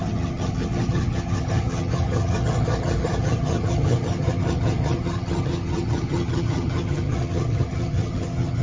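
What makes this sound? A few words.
car engine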